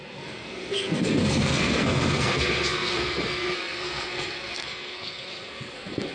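A Siemens Taurus electric locomotive (SŽ class 541) runs light past at line speed. Its wheels rumble and clatter on the rails over a steady electrical hum. The sound swells about half a second in and then fades as the locomotive draws away, with a sharp click near the end.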